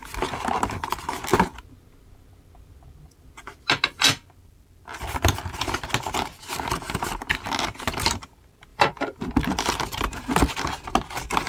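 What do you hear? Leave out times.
Paperboard gift box being handled and opened: cardboard flaps and insert sliding and scraping.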